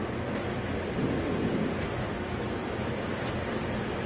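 A steady low rumbling noise with a faint hiss over it, holding level throughout.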